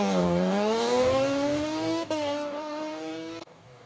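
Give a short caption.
Racing sports-prototype engines at full throttle in a series of passes, each climbing steeply in pitch and dropping sharply at every upshift as the cars accelerate through the gears.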